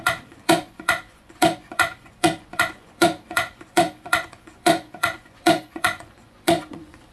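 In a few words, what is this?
kettle switch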